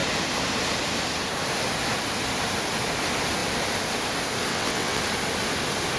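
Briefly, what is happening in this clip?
Flash-flood torrent of muddy water rushing down a desert arroyo and pouring over a rock ledge, roaring steadily.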